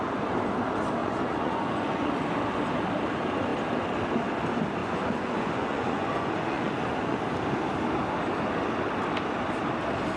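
Steady street traffic noise, with a Bombardier Flexity Swift CR4000 tram rolling past on street running in the second half.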